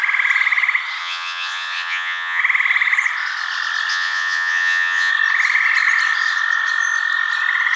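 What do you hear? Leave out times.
Frog chorus: a steady high trill runs underneath.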